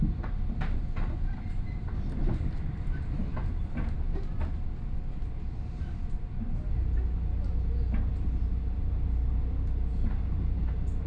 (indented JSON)
{
  "title": "Wuri District, Taichung - Local Train",
  "date": "2013-10-08 11:50:00",
  "description": "from Wuri Station to Chenggong Station, Binaural recordings, Zoom H4n+ Soundman OKM II",
  "latitude": "24.11",
  "longitude": "120.60",
  "altitude": "32",
  "timezone": "Asia/Taipei"
}